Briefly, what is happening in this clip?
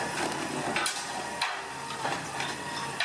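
2016 CNG Autocar ACX garbage truck with a Dadee Scorpion automated side-loader working its arm at the carts: a steady, wavering whine over the running truck, broken by repeated knocks and clatter.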